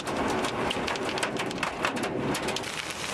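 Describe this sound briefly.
Heavy rain mixed with hail.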